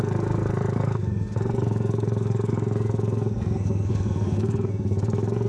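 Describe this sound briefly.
Suzuki Raider 150's single-cylinder four-stroke engine running as the motorcycle is ridden.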